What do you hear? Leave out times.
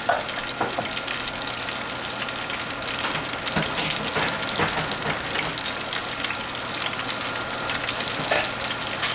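Whole mandarin fish roasting in a hot oven, its juices and olive oil sizzling steadily with scattered crackles and pops, over a steady hum from the oven.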